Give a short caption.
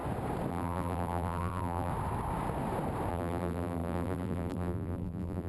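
Wind rushing over the microphone of a camera moving at speed along a paved path.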